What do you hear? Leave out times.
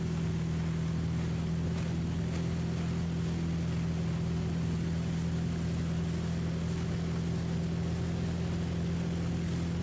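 A wake-surf boat's engine running at a steady speed with a constant low drone, over the hiss of the churning wake.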